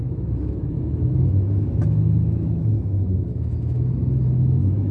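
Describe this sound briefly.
Scania K410 coach's DC13 inline six-cylinder diesel heard from inside the upper deck while driving.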